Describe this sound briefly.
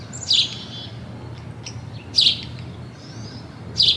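Small songbird chirping.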